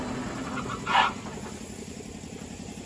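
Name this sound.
bulldozer engine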